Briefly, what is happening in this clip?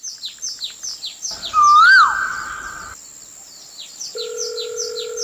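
Birds chirping in quick repeated calls.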